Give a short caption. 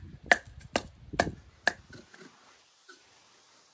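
Batoning: a split log used as a baton knocks on the spine of a carbon-steel Mora Companion Heavy Duty fixed-blade knife, driving it down through a stick of firewood standing on brick pavers.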